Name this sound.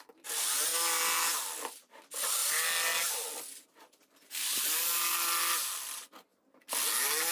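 jigsaw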